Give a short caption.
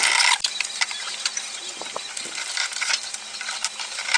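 Masking paper and masking tape crackling and rustling as hands press and smooth them along a wooden crib rail, with many small clicks and a few louder bursts of crinkling.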